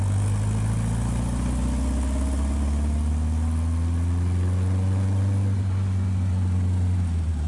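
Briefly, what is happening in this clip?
1951 Morgan Plus 4's engine running while the car is driven, its note climbing and falling back several times as the car accelerates and eases off.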